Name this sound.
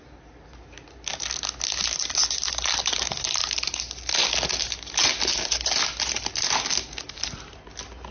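card pack wrapper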